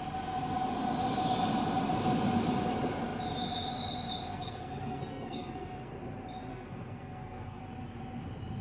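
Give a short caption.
NS DDZ double-deck electric train arriving and running slowly past along the platform.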